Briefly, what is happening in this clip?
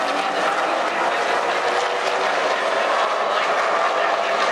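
Late model stock cars' V8 engines running at racing speed around a short oval track.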